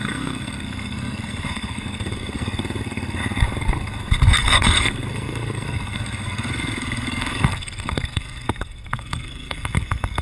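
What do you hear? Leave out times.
Single-cylinder dirt bike engines heard from the handlebars while riding a rough trail.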